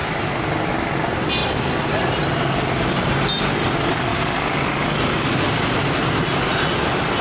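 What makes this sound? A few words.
street traffic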